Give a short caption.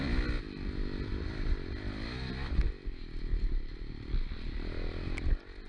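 Motocross bike engine at race pace, revving hard and easing off over and over as the rider accelerates, shifts and slows for turns, with its pitch repeatedly climbing and dropping.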